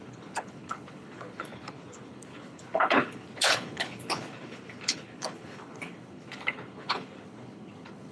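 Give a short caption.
Irregular clicks and taps of people handling laptops and desk items.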